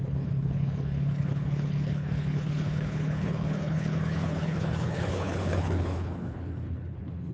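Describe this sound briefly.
A convoy of tracked armoured vehicles, Warrior infantry fighting vehicles, drives past with a steady diesel engine drone and track noise. The sound swells several times as each vehicle passes.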